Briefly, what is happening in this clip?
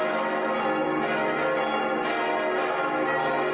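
Church bells ringing together in a continuous peal, many overlapping strikes with no pause.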